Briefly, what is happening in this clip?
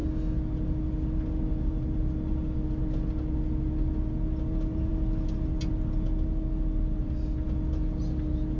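Snowcat grooming machine driving steadily along a snow trail, heard from inside its cab: a constant low engine rumble with a steady, unchanging hum over it.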